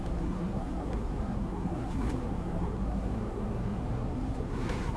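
Steady low rumble of a car heard from inside the cabin, with a few faint ticks.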